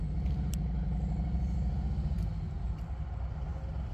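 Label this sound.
road traffic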